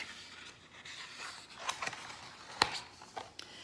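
A page of a large hardback picture book being turned by hand: paper rustling and scraping, with a sharp click about three seconds in.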